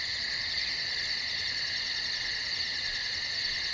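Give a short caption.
A steady, shrill chorus of night insects, with an owl hooting.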